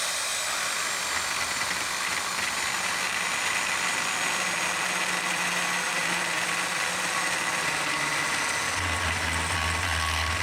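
Electric hand drill fitted with a milling cutter, running and cutting into the aluminium crankcase to open the seat for the cylinder: a steady high whine over grinding noise, with a deeper hum joining about eight and a half seconds in.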